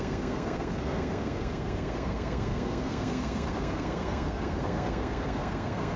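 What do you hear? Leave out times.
New York City Subway R68 train running on the rails: a steady, loud rumble of wheels and track.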